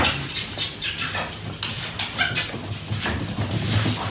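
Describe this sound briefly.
Welsh springer spaniel puppies and an adult dog scampering on a hard tiled floor.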